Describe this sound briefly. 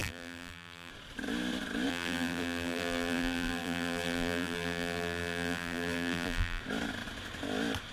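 Enduro dirt bike engine revving up and down as the rider rolls on and off the throttle over a trail, with clattering and scraping.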